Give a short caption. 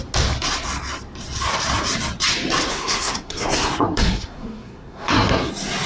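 Chalk writing on a blackboard: a long run of short, irregular scratching strokes as words are written out letter by letter.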